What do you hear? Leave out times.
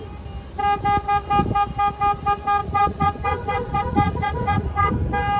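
Car horns beeping in a celebratory motorcade.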